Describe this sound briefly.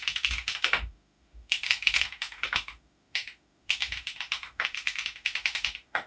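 Typing on a GMMK Pro mechanical keyboard with lubed Holy Panda tactile switches, a polycarbonate plate and GMK keycaps.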